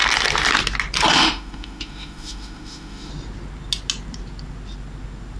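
Clear plastic bag crinkling for about two seconds as hands pull a metal book ring out of it, followed by two light clicks about halfway through.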